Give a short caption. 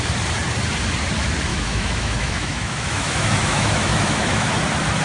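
Floodwater rushing across paved streets: a steady, even rush of water.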